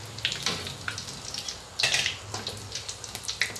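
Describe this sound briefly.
Metal ladle and strainer clinking and scraping against a steel wok over hot oil.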